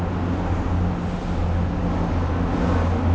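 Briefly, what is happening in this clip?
Steady low rumble of nearby road traffic, with vehicle engines running and a few short faint hisses.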